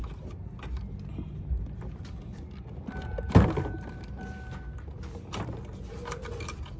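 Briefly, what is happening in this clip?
Small plastic clicks and rattles of wiring harness connectors being unplugged from a pickup's power window and lock switch, with a small screwdriver pressing the release tabs.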